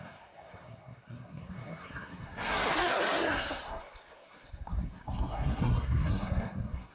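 A horse gives a loud, breathy call about two and a half seconds in. Low thudding follows as the horses move about on the grass.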